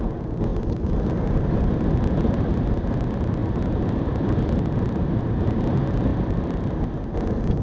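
Road noise inside a moving car, heard through the dashcam microphone: a steady low rush of tyres on cracked, patched pavement and wind, with many faint ticks running through it.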